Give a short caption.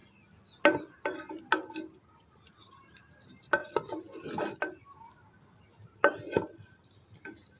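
Wooden spoon stirring mutton pieces in broth inside a clay pot, with irregular clusters of knocks and scrapes against the pot.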